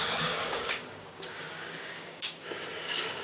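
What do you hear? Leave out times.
Clicks, rattles and rustles of a person moving about and handling things, with keys jangling and a front door being opened.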